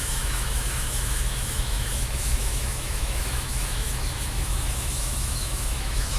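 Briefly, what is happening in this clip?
Pressure washer spraying a rug: a steady hiss of the water jet on the pile over the constant low hum of the washer's motor.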